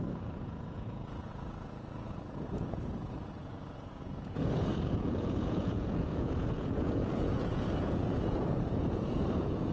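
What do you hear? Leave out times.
Dirt bike engine running as it rides a rough grassy trail, with a few knocks from the terrain.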